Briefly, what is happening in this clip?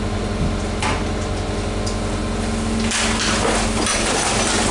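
Hydraulic waste press running at 190 bar: the pump motor hums steadily.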